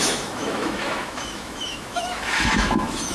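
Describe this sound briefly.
Narrow gauge Hunslet saddle-tank steam locomotive starting away from a platform: short hisses of steam at intervals.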